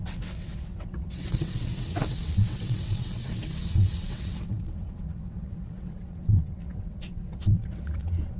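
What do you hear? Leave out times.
Kitchen work at a counter.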